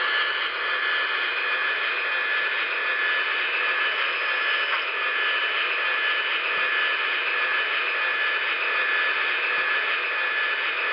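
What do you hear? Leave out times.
Sound decoder of an MTH HO Union Pacific 'Veranda' gas-turbine locomotive model playing its turbine sound through the model's small speaker: a steady hissing whine with high steady tones on top.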